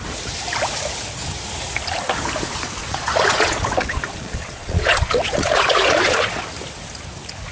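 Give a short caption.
Shallow river water splashing and sloshing in uneven bursts over a faint steady trickle.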